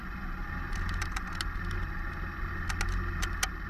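Motorcycle engine running steadily as the bike rides along a rough gravel road, a low rumble with scattered clicks and rattles.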